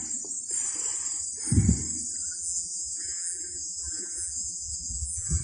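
A steady, high-pitched insect chorus that swells about once a second.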